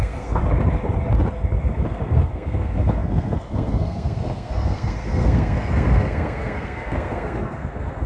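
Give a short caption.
Wind buffeting the microphone of a phone held at the window of a moving bus, over the deep rumble of the bus and the road traffic.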